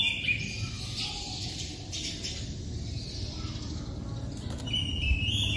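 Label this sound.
songbird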